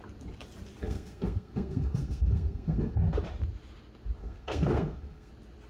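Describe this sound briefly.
Irregular soft thumps, scrapes and knocks of cats tussling with a stuffed fish toy on a wooden floor.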